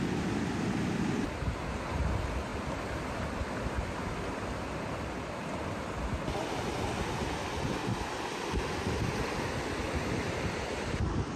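Wind blowing across the microphone outdoors, a steady rushing noise with low gusty buffeting. The noise changes abruptly three times, at edit cuts.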